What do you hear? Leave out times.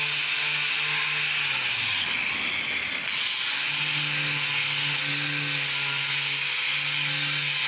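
Angle grinder fitted with a sanding disc, running and sanding a wooden door frame: a steady motor hum under the hiss of the disc on the wood.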